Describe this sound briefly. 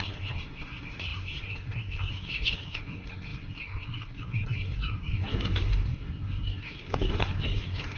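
A flock of chickens clucking and chirping continuously over a low steady hum, with a few louder rustling flurries.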